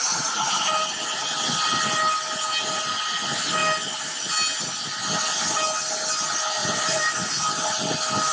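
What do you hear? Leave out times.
CNC router spindle carving a wooden panel: a steady whine from the spindle over the uneven noise of the bit cutting through the wood.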